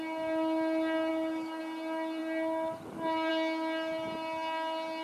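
Horn of an approaching Indian Railways electric locomotive, sounded in two long steady blasts, a short break between them about halfway through.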